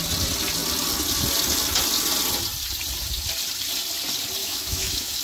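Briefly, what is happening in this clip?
Kitchen tap running into a stainless steel sink, the stream splashing over quinces being rinsed by hand.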